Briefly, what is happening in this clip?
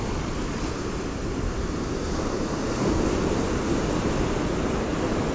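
Rough, heavy surf breaking and washing up the sand in a steady, loud wash of sound, with wind buffeting the microphone.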